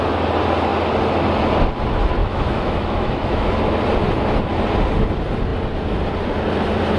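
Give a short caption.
Fendt 936 Vario tractor's 7.1-litre six-cylinder Deutz diesel running steadily under load while it pulls a ridger through the soil.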